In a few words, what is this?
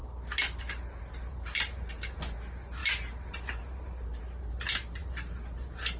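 adhesive tube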